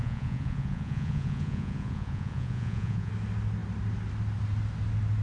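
A motor engine running, a low hum that steps down in pitch a couple of times and then holds steady, over a low rumble.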